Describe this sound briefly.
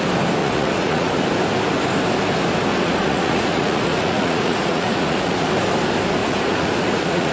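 Chicken processing line machinery running: a loud, steady, unbroken rushing noise with no distinct strokes or tones.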